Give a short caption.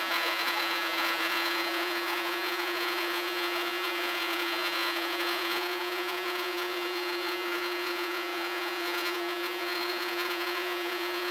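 Table-mounted router with a 1/4-inch roundover bit spinning up to speed and running with a steady whine while the edges of an end-grain cutting board are rounded over.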